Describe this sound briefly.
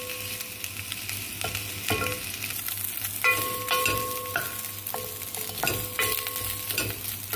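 Chicken pieces sizzling in oil in a nonstick pot while a wooden spoon stirs them, knocking and scraping against the pan again and again.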